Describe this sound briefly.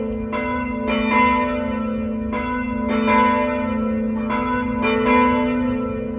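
A church's full ring of tower bells sounding all together in a continuous peal, the strokes overlapping.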